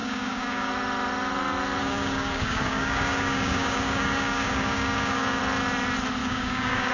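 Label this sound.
drone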